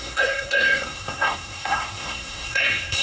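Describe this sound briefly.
Sliced onions, green chillies, curry leaves and dried red chillies frying in hot oil with a steady sizzle, as a tempering for dal. A steel ladle stirs them.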